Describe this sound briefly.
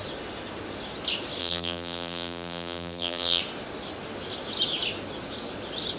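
A bird chirping again and again.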